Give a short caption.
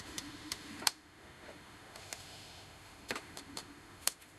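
Eggs being cracked into a stainless steel pot: a string of sharp, irregular taps and clinks as shells are struck with a knife and against the metal pot.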